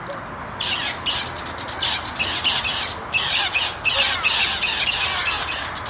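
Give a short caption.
Birds chirping and chattering in repeated bursts among eucalyptus trees.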